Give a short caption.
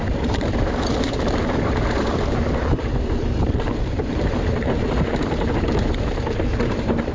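Mountain bike descending a dusty trail at speed, heard from a camera on the rider: steady wind rumble on the microphone with tyre noise and the clatter of the bike over rough ground.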